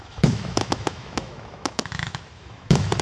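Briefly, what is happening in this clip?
Fireworks display: aerial shells bursting in a rapid string of sharp bangs.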